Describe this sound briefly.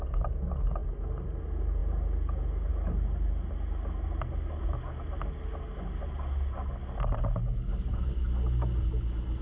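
Steady low rumble of wind and water around a small boat sitting on a calm sea.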